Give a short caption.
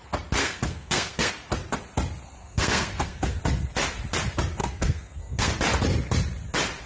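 Handheld roman-candle fireworks firing.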